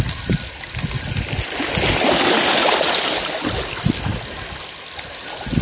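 Wind buffeting the microphone in irregular low thumps, over water lapping at a rocky shoreline, with a louder rush of hiss from about two to three seconds in.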